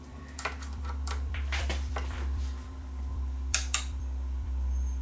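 Steady low electrical hum from the powered-up plasma TV on the bench, with scattered light clicks and two sharp clicks close together about four seconds in.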